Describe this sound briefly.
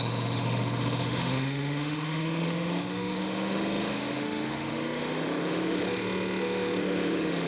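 Twin-turbocharged Cadillac Escalade EXT V8 revving up into a burnout.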